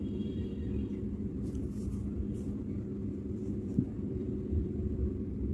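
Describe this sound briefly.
Pencil scratching on paper in short, irregular strokes as a drawing is sketched and shaded, over a steady low hum.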